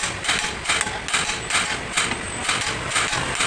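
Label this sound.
hammer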